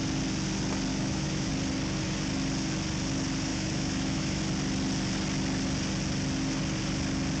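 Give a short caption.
Inboard engine of a wake-surf boat running steadily at surfing speed, with water rushing in the churning wake behind the stern.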